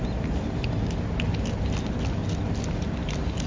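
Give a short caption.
Calico cat chewing and lapping wet cat food, with many small wet clicks and smacks over a low steady background rumble.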